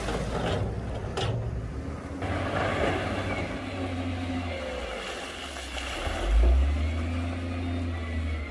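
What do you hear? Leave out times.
Heavy construction machinery working: the diesel engines of dump trucks and a wheel loader running.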